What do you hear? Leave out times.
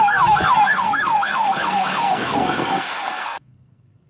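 Sheriff's patrol SUV siren in a fast yelp.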